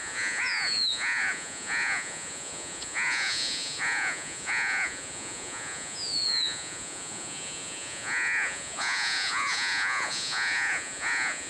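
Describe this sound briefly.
Oriental magpie-robin singing.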